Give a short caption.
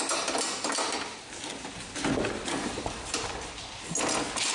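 Socket ratchet clicking in quick runs as the 10 mm bolts holding an ATV's voltage regulator rectifier are turned, with small metal knocks of tool and part.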